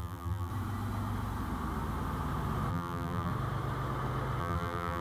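2TE10M diesel locomotive's 10D100 two-stroke opposed-piston diesel engines running with a steady low drone, growing louder about two and a half seconds in.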